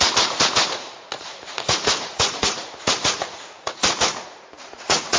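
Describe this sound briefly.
Rapid pistol fire from an Open-division competition pistol: strings of shots, mostly in fast pairs.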